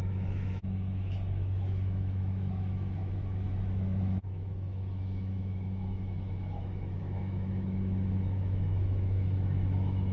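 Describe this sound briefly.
Passenger train running, heard from inside the carriage: a steady low rumble with a deep hum.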